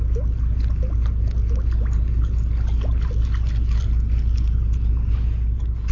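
Water sloshing and trickling, with scattered light clicks over a steady low rumble; the sound cuts off abruptly near the end.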